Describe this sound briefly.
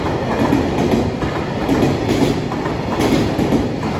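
Freight train of container wagons running through a station.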